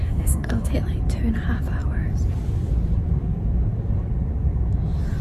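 Steady low rumble of the ferry MV Loch Seaforth under way. A woman whispers over it for the first couple of seconds and again near the end.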